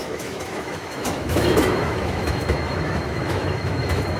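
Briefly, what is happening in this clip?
Miniature park train running on its track: a steady rumble of wheels on rails with scattered sharp clicks.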